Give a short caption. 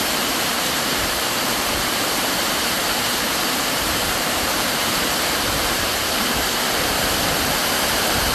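Heavy rain pouring down, a loud, steady, even rush.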